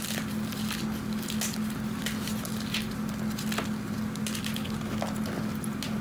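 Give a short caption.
Hard blocks of gym chalk crushed and crumbled by hand, a steady run of dry crackles and snaps as chunks break apart, over a steady low hum.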